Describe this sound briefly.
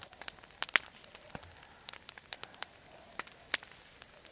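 Campfire crackling, with scattered sharp pops over a faint steady hiss.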